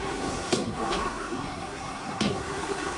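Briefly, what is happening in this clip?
Deve Schindler hydraulic elevator travelling: a steady mechanical hum from the hydraulic drive with scattered clicks and rattles from the car.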